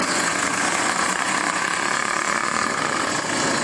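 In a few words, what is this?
motorcycle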